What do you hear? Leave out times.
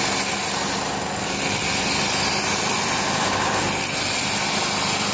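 A corded electric power tool, fed from a portable generator, running in long stretches during fence installation, over passing street traffic.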